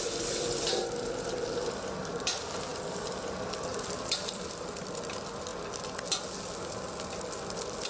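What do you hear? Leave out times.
Egg fried rice sizzling as it is stir-fried in a wok.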